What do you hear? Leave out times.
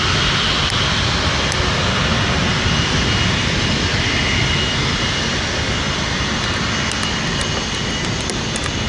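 Jet airliner engines heard as a steady rushing roar.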